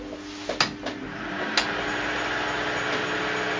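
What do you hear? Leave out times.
Barrel scanner club light running with its mirror barrel turning.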